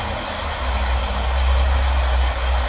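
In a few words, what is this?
room noise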